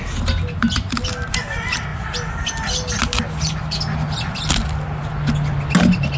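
Scissors clicking and snipping as they are worked into the tough skin of an unripe annona fruit: a series of sharp clicks, two louder ones about four and a half and five and a half seconds in. A steady low hum runs underneath and grows louder in the second half, with faint bird chirps.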